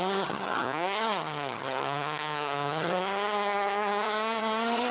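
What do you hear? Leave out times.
Citroën DS3 WRC's turbocharged 1.6-litre four-cylinder engine revving hard with the wheels spinning.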